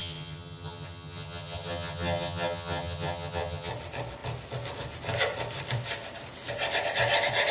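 A steak knife sawing back and forth through a cooked New York strip steak, the blade rasping on a wooden cutting board in repeated strokes that grow louder near the end.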